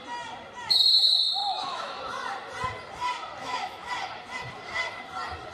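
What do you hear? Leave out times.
A basketball bouncing on a gym's wooden floor during play, under spectators' voices echoing in the large hall.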